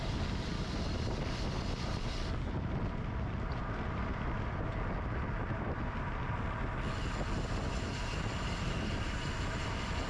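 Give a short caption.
Wind rushing over the microphone of a bicycle-mounted camera at about 25 mph, a steady heavy rush with a faint steady whine underneath.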